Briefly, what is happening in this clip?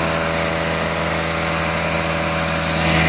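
Robin EC10 single-cylinder two-stroke lawnmower engine running steadily with its spark plug lead disconnected. It keeps firing without spark, which the owner suspects is glowing carbon igniting the fuel mix.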